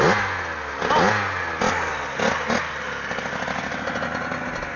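85cc two-stroke motocross bike engines revving, with several quick rises in pitch as the throttle is opened in the first few seconds, then running more steadily.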